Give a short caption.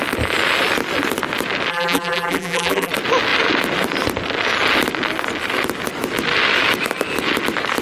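Professional fireworks display: dense, rapid crackling from many small bursts all the way through.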